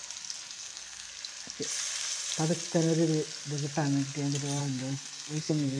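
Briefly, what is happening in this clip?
Hot oil sizzling steadily as fish pieces fry in a small kadai, with a spatula stirring and turning them.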